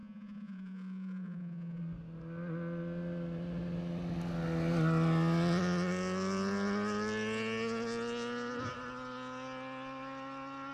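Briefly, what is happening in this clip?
Yamaha XJ6 Diversion's inline four-cylinder motorcycle engine accelerating through the gears, the revs climbing and dropping at each shift.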